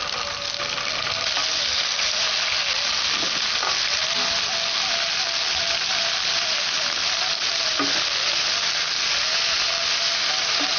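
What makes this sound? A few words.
frying food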